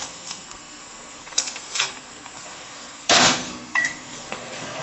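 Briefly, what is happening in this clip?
GE microwave oven being loaded and started: a few clicks and knocks as the dinner tray goes in.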